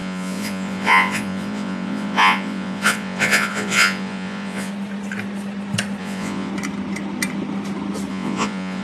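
Sharp metallic clicks and clinks from a hex key and metal machine parts being handled and fitted, loudest and most frequent in the first half, over a steady low hum.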